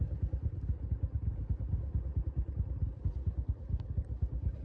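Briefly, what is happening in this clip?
A motorbike engine running steadily.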